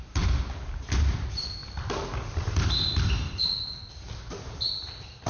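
Basketball bouncing on a gym floor in several heavy thuds, with sneakers squeaking in four or five short, high chirps as players cut and stop, echoing in a large sports hall.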